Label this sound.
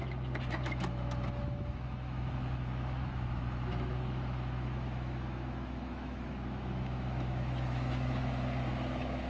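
mini excavator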